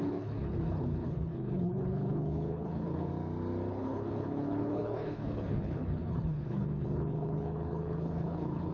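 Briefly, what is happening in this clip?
Ford 4.6 modular V8 with a Pypes exhaust, heard from inside the car on a test drive. It rises in pitch under acceleration and drops back several times.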